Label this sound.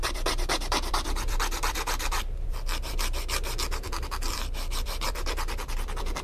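nail file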